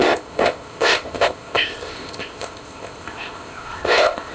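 Close-miked eating sounds: a hand mashing rice and saucy chicken with wet, squishy rubbing, and mouth sounds of eating. They come as a string of short bursts, with a louder one about four seconds in.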